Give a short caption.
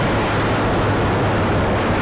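Motor and propeller of a Wilga RC model plane heard through its onboard camera: a loud, steady rushing noise with a faint wavering whine.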